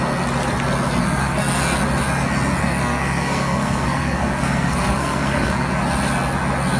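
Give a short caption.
Electric animal clippers running steadily with a low, even hum as they shear the wool on a German angora rabbit's leg.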